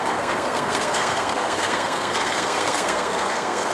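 Steady, even running noise from a Helsinki articulated tram standing at the stop, with a few faint clicks.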